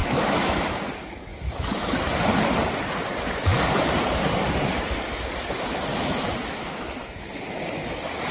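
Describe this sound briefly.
Ocean surf.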